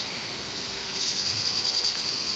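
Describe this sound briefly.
Outdoor ambience of birds chirping against a steady background hiss.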